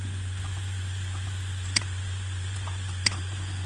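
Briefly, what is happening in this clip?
Computer mouse clicking.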